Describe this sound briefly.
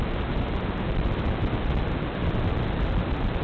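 Steady loud hiss of static from an analog FPV video receiver's audio channel, an even rush of noise with no engine-like whine in it.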